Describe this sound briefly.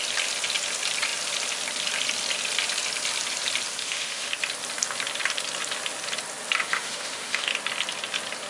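Battered onion and sakura shrimp kakiage deep-frying in hot oil.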